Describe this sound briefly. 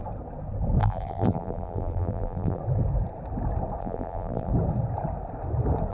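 Water sloshing and gurgling heard underwater through a camera's waterproof housing: a loud, muffled, uneven rumble.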